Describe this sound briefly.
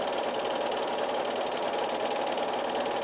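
8mm film projector running with a steady, even mechanical whirr.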